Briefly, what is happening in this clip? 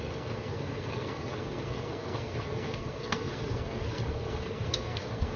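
Beef, vegetable and noodle stir fry sizzling steadily in a skillet as it is stirred, with scattered light clicks of the utensil against the pan. A steady low hum runs underneath.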